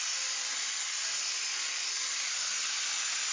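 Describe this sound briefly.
Angle grinder with a diamond polishing pad running against a tile edge: a loud, steady high hiss.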